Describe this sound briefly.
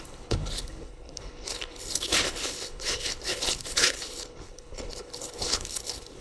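Workbench handling sounds from assembling a 3D printer kit.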